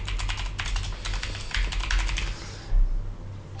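Typing on a computer keyboard: a quick run of keystrokes that stops a little under three seconds in.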